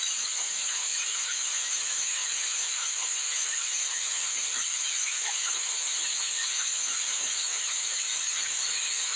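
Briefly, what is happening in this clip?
Small waterfall pouring down a rock face and splashing, a steady hiss of falling water.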